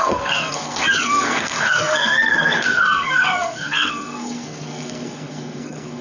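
Several miniature schnauzers howling together, overlapping high wavering calls that rise and fall in pitch, a chorus of howling at the owner's return. The howling dies away about three and a half seconds in, leaving a faint steady hum.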